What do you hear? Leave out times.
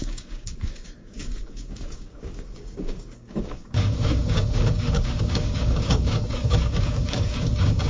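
Clicks and rattles of a drain cable.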